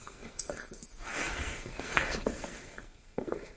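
A small dog making a few short, soft sounds close by while being petted, among scattered light rustles and taps.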